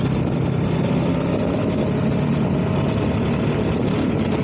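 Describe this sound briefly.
ATV engine running steadily, its pitch drifting slightly up and down.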